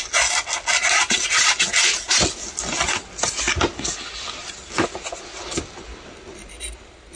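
Paper being sliced by the S35VN steel blade of a WESN Allman folding knife: a quick run of dry, rasping cuts, easing off about five and a half seconds in.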